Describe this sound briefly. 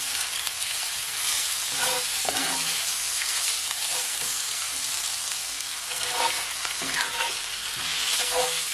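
Salt fish and vegetables sizzling in olive oil in a black pan, with a spatula scraping and knocking against the pan now and then as it is stirred.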